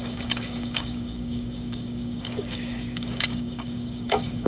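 Compound bow shot near the end: a sharp snap at the release, then about a third of a second later a louder crack as the arrow strikes the target.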